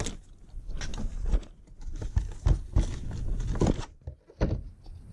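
Plastic engine cover of a BMW B58 being pulled up off its mounts by hand: a series of knocks and scrapes, the loudest about three and a half seconds in.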